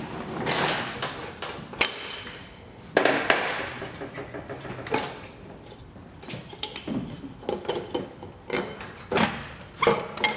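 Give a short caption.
Hand tools and metal motorcycle parts clinking and knocking as a motorcycle is taken apart, with irregular sharp knocks and brief metallic ringing.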